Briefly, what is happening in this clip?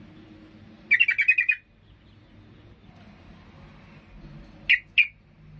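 Caged yellow-vented bulbul singing in an agitated state: short bursts of rapid, bubbling notes.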